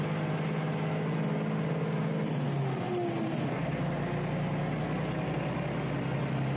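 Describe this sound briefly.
Tractor engine running steadily, heard from inside the cab while driving across a harvested corn field.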